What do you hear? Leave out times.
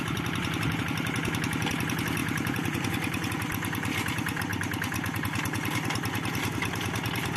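Kubota single-cylinder diesel engine of a two-wheel hand tractor running steadily under load while ploughing a flooded rice paddy.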